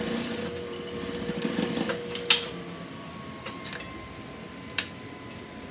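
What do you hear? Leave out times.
Juki single-needle industrial sewing machine running as it stitches a knit T-shirt neckband, a steady hum with a few sharp clicks.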